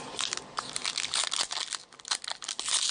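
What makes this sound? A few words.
foil wrapper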